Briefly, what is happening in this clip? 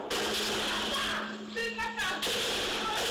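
A loud, distorted recording of a police shootout played back over a hall's speakers: a continuous noisy din with dense cracks and a few brief shouting voices.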